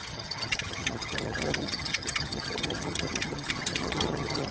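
Fishing reel ticking in quick, uneven clicks as a hooked fish is reeled in on a bent rod, over steady wind rumble on the microphone.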